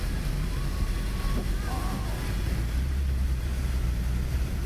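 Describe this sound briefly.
Steady low rumble of a car driving on a snow-covered road, heard from inside the cabin.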